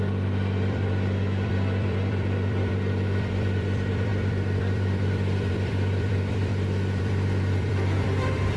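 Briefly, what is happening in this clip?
Heavy multi-axle missile launcher vehicle's diesel engine running with a steady low drone.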